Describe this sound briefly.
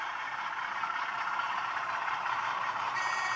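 Model railway freight train running: locomotive motors and wheels on the track give a steady whirr.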